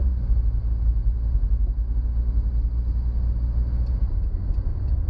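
In-cabin sound of a 1975 Mercedes-Benz 240D being driven: its four-cylinder diesel engine running under a steady low rumble of road and wind noise.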